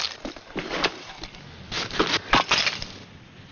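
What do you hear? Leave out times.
Picks hacking into glacier ice.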